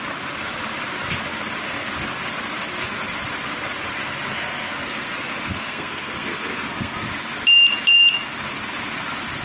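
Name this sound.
battery checker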